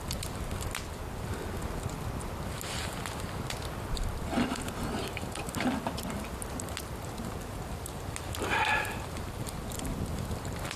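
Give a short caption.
Wood campfire crackling, with sharp pops from the burning logs scattered throughout and a few louder snaps.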